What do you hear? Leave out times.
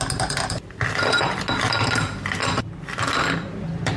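A small metal whisk beating a drink in a tall glass.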